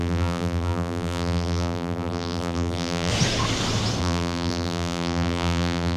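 Small birds chirping and calling, with short high sweeps and a thin held whistle, over a steady low hum.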